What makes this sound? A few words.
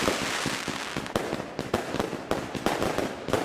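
firework cake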